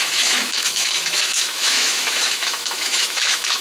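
Plastic bait packaging rustling and crinkling as it is handled, a run of short, irregular crackles.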